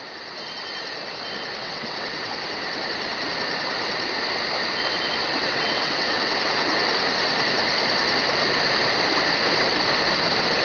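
Evening chorus of crickets and other night insects, a steady rapid pulsing trill that fades in from near silence and grows louder.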